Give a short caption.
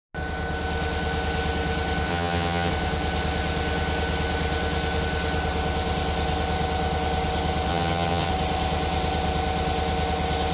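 EMD G26C diesel-electric locomotive's engine running steadily while the train stands.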